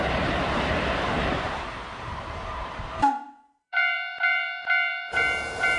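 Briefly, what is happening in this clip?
An electric commuter train passes with a rushing rumble.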